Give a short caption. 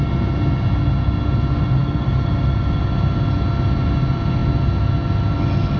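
Aircraft engine noise heard inside the passenger cabin: a loud, steady low drone with a constant whine over it.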